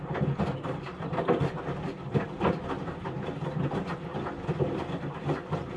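Samsung WW75TA046TE front-loading washing machine drum turning during a quick wash, wet laundry tumbling and thudding irregularly over a steady motor hum. The drum is speeding up, the clothes starting to cling to it.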